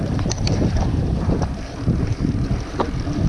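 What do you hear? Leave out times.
Mountain bike moving along a sandy forest trail, with wind buffeting the microphone and many small rattles and clicks from the bike.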